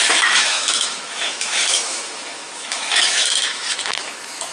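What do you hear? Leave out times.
Pull-string toy mouse's wind-up mechanism chattering in several short spells as a puppy pulls its string, amid scattered clicks and knocks.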